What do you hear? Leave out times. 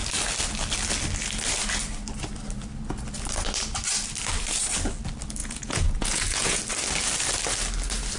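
Clear plastic shrink-wrap crinkling and crackling as it is peeled off a cardboard box by hand.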